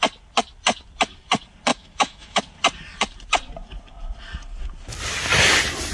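A run of about a dozen sharp, evenly spaced clicks, about three a second, that stop about three and a half seconds in; a steady rushing noise sets in near the end.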